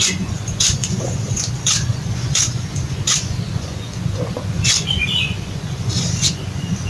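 Green taro stalks being cut and peeled against a boti, a curved blade fixed upright in a wooden base: crisp, sharp clicks of the blade going through the stalk, about eight of them at irregular gaps of roughly a second.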